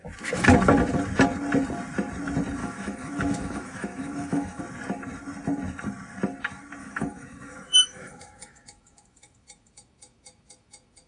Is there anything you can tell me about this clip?
Sound effects > Objects / House appliances
An old planisphere spinning and emitting metallic sounds. * No background noise. * No reverb nor echo. * Clean sound, close range. Recorded with Iphone or Thomann micro t.bone SC 420.